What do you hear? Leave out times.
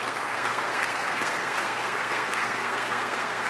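Audience applauding, many people clapping steadily.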